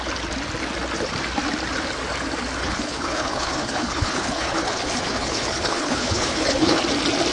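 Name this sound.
creek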